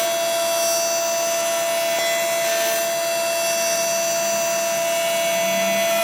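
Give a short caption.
Jointer running at a steady speed, a whine made of many tones.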